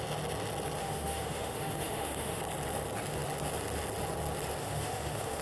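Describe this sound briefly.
Shielded metal arc (stick) welding on 2-inch schedule 80 carbon steel pipe: the electrode's arc crackles and hisses steadily without a break.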